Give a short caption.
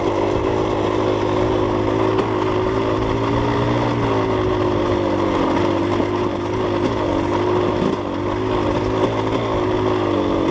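Dirt bike engine with a Rekluse automatic clutch, running continuously while riding a dirt trail.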